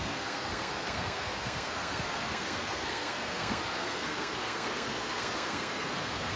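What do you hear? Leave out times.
Waterfall.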